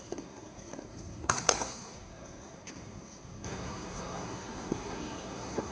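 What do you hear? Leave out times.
Sharp knocks of cricket balls struck by bats in the practice nets.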